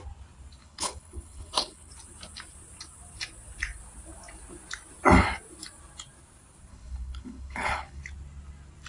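Close-miked eating by hand: wet mouth clicks and smacks from chewing rice and sardine, with a much louder short noise about five and a half seconds in.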